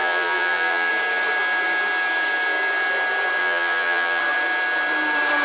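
Compressed-air spray gun hissing steadily as it sprays epoxy primer, with a steady multi-tone whine underneath.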